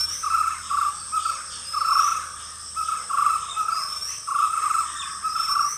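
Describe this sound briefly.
Outdoor bird and insect chorus.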